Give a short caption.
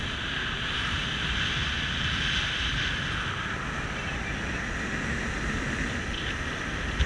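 Small motorboat under way: its engine running steadily, with water rushing past the hull and wind buffeting the microphone.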